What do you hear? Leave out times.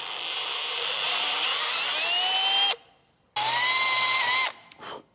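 Cordless drill boring through a thin metal mounting plate.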